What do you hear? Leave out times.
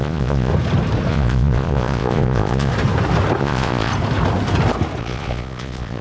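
Wind buffeting the microphone on a sailboat under way.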